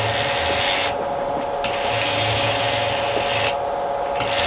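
Small electric motor and gears of a Meccano robot arm spinning its grab, whirring in three spells (about a second, then nearly two seconds, then briefly near the end), over a steady hum.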